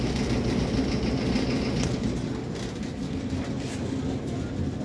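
Top-loading Amana washing machine in its final drain-and-spin cycle, the drum spinning up with a steady low rumble. A higher hiss runs for about the first two seconds and ends with a sharp click.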